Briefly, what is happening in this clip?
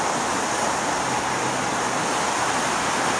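Steady harbour ambience: an even rushing of water and wind.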